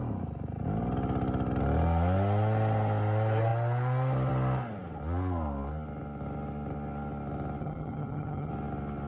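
Mitsubishi TB26 26 cc two-stroke brush-cutter engine revved on the throttle: one long high rev of about three seconds and a short blip, then it settles back to a steady idle.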